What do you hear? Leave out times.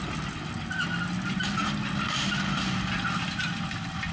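Fendt 828 Vario tractor's six-cylinder diesel engine running steadily under load while pulling a Horsch Terrano cultivator, with scattered metallic clatter and clicks from the implement.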